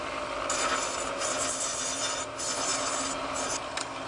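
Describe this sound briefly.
A die turned by hand to cut threads on a steel rod, a series of short scraping clicks.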